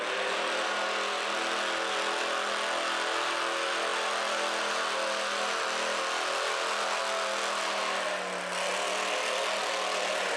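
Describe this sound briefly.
Stock altered garden tractor engine running hard under load as it drags a weighted stoneboat sled down the pulling track. Its note sags and climbs again several times as it labours.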